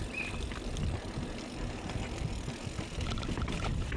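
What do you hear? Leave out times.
Mountain bike ridden fast downhill over rock slabs and stone steps: tyres, chain and frame rumbling and clattering with irregular knocks.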